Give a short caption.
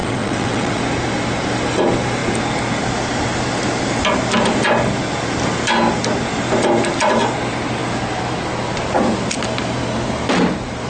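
A hand pop-rivet tool works on a sheet-metal box.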